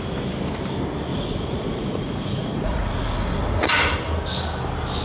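One sharp knock about four seconds in, over quiet room tone.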